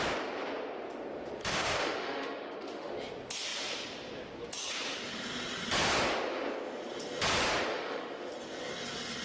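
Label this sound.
machine pistol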